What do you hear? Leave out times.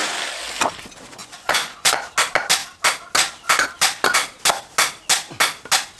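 Electric jigsaw cutting a wooden board.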